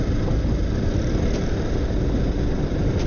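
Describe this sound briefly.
A motorcycle riding along at steady cruising speed: a continuous low rumble of engine and riding noise, with a few faint clicks in the latter half.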